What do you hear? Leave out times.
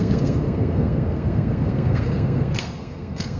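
A steady low rumble with several sharp clicks or snaps.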